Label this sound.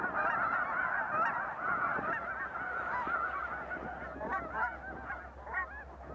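goose flock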